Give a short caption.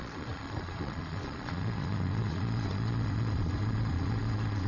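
Engine of a HAIHONG CTX8010 mini excavator running steadily while the arm and bucket dig soil.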